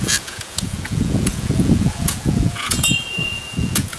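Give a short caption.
Machete chopping a green coconut.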